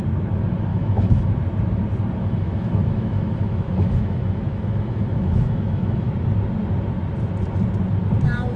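Steady low road and engine rumble inside the cabin of a car driving along a highway. A voice starts near the end.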